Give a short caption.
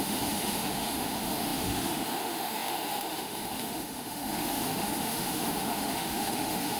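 Camp stove burner running steadily under a frying pan as chorizo, lentils and onions fry, with a few light clicks of a spoon stirring.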